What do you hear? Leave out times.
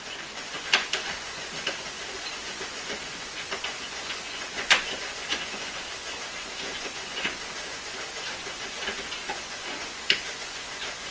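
Irregular clicks and light metallic taps from a Hella Supertone horn, its mounting bracket bolt and wiring connectors being handled and hand-tightened, over a steady hiss.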